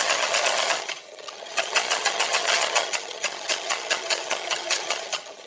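Electric sewing machine stitching a topstitch along a trouser hem, its needle mechanism making a fast, even clatter. It stops briefly a little over half a second in, then sews again and grows quieter toward the end.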